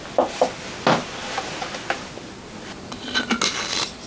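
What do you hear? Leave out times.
Scattered light clicks and clinks of dishes, cutlery and glassware being handled in a quiet room.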